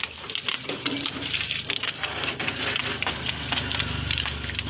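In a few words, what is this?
hose spray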